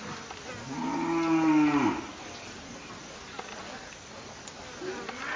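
A cow mooing: one long call about half a second in, and another starting near the end.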